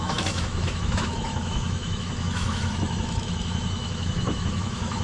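Boat's outboard motor idling with a steady low drone, with a few short knocks over it.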